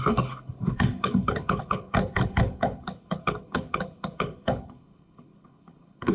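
A utensil clinking against the sides of a stainless steel pot as pancake batter is beaten by hand: quick taps, about four or five a second, that stop about four and a half seconds in.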